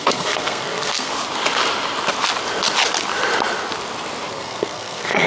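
Footsteps and scuffs on a concrete patio, a scatter of short irregular clicks, with light camera-handling knocks.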